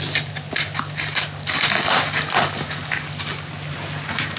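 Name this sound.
cat tunnel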